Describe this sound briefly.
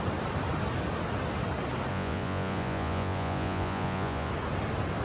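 A rocky river rushing through white-water rapids, a steady, even rush of water.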